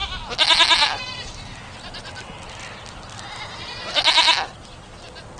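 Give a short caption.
Goats bleating.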